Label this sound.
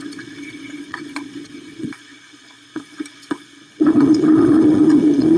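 rain and wind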